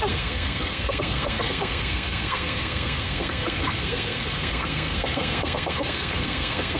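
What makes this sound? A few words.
chicken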